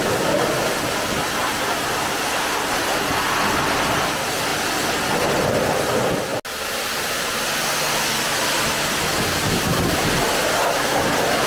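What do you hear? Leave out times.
Water spraying in a steady rushing hiss, as during a car wash.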